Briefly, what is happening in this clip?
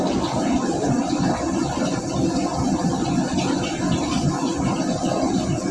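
Steady rushing noise of a commercial kitchen's exhaust hood, with soft sounds of food being mixed by hand in a stainless steel bowl.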